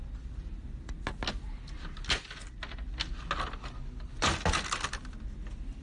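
Handling noise from a phone being moved about: several sharp knocks and rubs on its microphone about one, two and four seconds in, over a steady low rumble.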